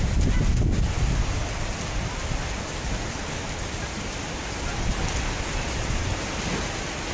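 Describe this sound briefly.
Heavy tropical-storm rain falling steadily as an even hiss.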